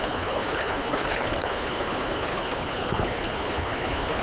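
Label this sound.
river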